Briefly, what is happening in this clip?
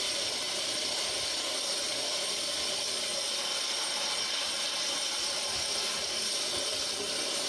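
Angle grinder with a brand-new Star Cup wheel grinding paint off a steel plate, running steadily under load as the wheel is worked across the metal.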